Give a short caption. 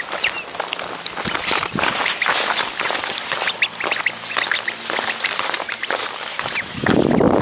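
A duckling peeping over and over as it follows a person's footsteps on pavement.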